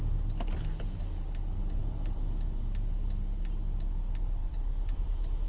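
Steady low rumble of a car's engine and rainy traffic heard inside the cabin, with a regular ticking about two and a half times a second.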